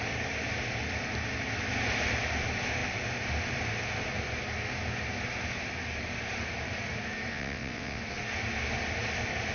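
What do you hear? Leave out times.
Ski-Doo Freeride 137 snowmobile running steadily at trail speed. Its engine drone and track rumble come through as a continuous noise that grows a little louder across the stretch.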